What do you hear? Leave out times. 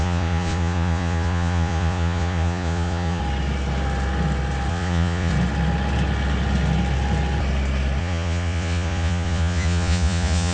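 Kioti compact tractor's diesel engine running steadily under load while its bush hog rotary cutter mows brush and ferns, with a thin steady whine over the low engine note.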